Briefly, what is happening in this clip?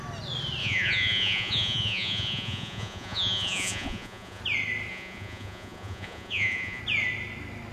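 A bird calling over and over: short, falling chirps, many in quick succession and sometimes overlapping, over a steady low hum.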